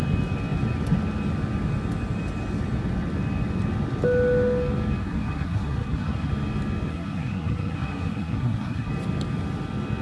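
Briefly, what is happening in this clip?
Airliner engines at takeoff power heard inside the cabin.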